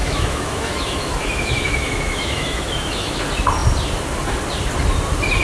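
Birds chirping: many short, high, down-slurred chirps repeat throughout, with a longer steady whistle about one and a half seconds in and again near the end, over a low rumbling background noise.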